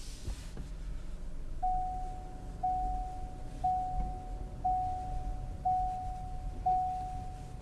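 A 2022 Ford Bronco Sport's in-cabin warning chime sounds six times, one tone a second, each starting sharply and fading, beginning about one and a half seconds in. Under it is a low rumble of the SUV rolling slowly.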